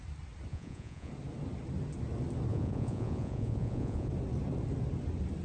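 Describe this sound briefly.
Rain falling on a flat concrete rooftop.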